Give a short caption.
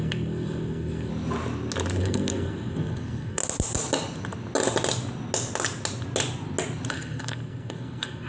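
Plastic squeeze pouch crinkling and crackling as it is squeezed and crumpled in the hands.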